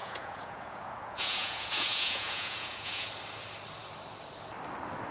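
High-pressure air hissing from the portable air tank's fill hose and valve during the charge of an Air Venturi Avenger PCP air rifle. A couple of small valve clicks come first. The loud hiss starts about one and a half seconds in, breaks briefly, fades, and cuts off suddenly near the end.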